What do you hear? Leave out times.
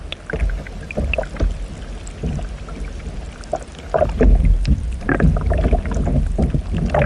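Churning, bubbling water rushing past a kayak's hull, heard muffled through a camera under the water. It comes in several loud, rumbling surges.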